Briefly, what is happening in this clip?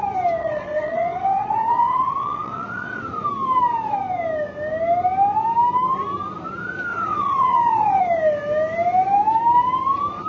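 Emergency-vehicle siren on a slow wail.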